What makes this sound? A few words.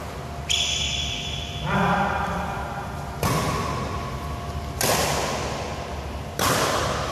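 badminton racket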